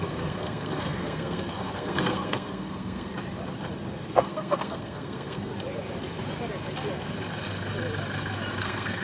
Cra., El Rosal, Cundinamarca, Colombia - Via Principal Centro El Rosal
IIn this environment you can hear a main road of the western savannah of Bogotá, in the municipality of El Rosal, we heard people talking in this location, heavy cars passing by, vans, cars and motorcycles, a child riding a bicycle, a lady dragging a shopping cart, a man coughing, cars braking and accelerating, whistles from cars and motorcycles, a lady receiving a call, car alarms, a child riding on a board or skateboard, a machine turned on in a butcher shop breaking bones, gas truck bells.n this environment you can hear a main road of the western savannah of Bogotá, in the municipality of El Rosal, we heard people talking in this location, heavy cars passing by, vans, cars and motorcycles, a child riding a bicycle, a lady dragging a shopping cart, a man coughing, cars braking and accelerating, whistles from cars and motorcycles, a lady receiving a call, car alarms, a child riding on a board or skateboard, a machine turned on in a butcher shop breaking bones, gas truck bells.
Región Andina, Colombia